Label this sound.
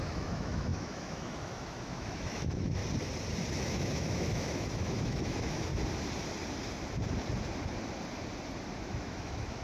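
ocean surf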